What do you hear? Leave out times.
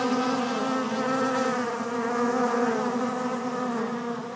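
A bee buzzing in one continuous drone that wavers slightly in pitch.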